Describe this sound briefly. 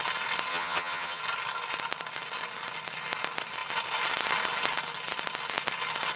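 Massed burning matchsticks crackling, with a rapid, irregular scatter of small pops over a faint steady hiss.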